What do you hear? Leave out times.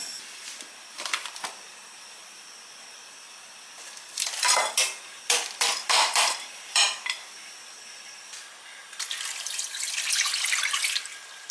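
Cooking sounds at a stove: clusters of clinks and knocks from utensils and dishes against a pan.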